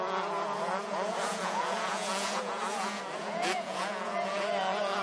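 Several 125cc two-stroke motocross bikes racing together, their engines revving up and down as the riders work the throttle round the track.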